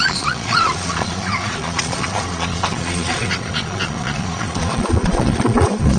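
Five-week-old kelpie puppy whimpering, a few short high squeaks in the first second. From about five seconds in there are low rumbling buffets on the microphone.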